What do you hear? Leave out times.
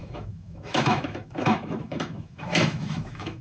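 Hard plastic knocks and clicks as the top section of a Festool dust extractor is set back onto its container and its side latches are snapped shut.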